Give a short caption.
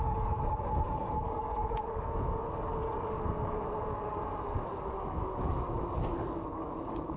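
Ride on a Rad Rover 6+ electric fat-tire bike along a street: steady wind and tyre noise.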